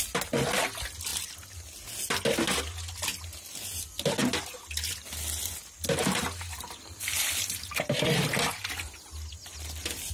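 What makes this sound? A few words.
footsteps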